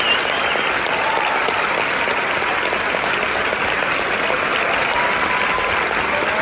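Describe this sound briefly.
A large theatre audience applauding steadily, with a few faint cheers now and then.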